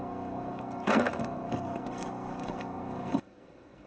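A single sharp knock about a second in, over a steady hum that cuts off abruptly near the end.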